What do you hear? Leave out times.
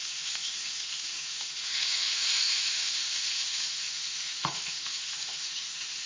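Marinated chicken drumsticks frying in hot oil with curry leaves, a steady crackling sizzle.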